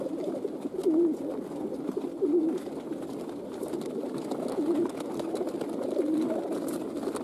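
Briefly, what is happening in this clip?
Many racing pigeons crowded in a transport crate, cooing together in a continuous low chorus.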